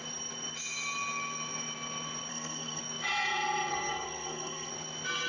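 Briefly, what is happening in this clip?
Altar bells rung at the elevation of the host during the consecration of the Mass.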